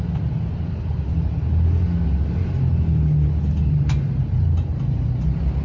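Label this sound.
gym weights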